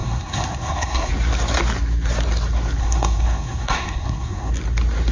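Hands working nylon pack webbing with faint rustling, and two small clicks, the second about three and a half seconds in and the louder, as a plastic gatekeeper strap hook is pressed and hooked onto the strap.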